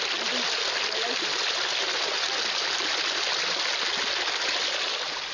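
Stream water pouring over a rock in a small waterfall, a steady rushing splash with no break.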